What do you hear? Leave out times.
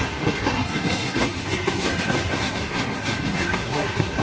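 Freight train of tank cars rolling past a level crossing: a steady rumble with the clickety-clack of wheels over rail joints.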